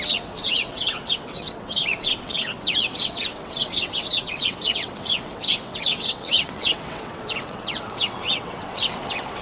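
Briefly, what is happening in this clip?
A flock of house sparrows chirping at a seed feeder, with occasional wing flutters.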